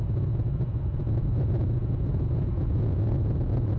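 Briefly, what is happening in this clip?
Steady low rumble with hiss from an outdoor wildlife webcam's microphone, with no distinct bird calls standing out.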